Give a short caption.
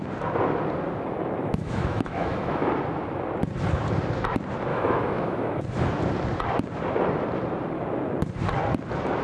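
Aerial firework shells bursting in quick, irregular succession.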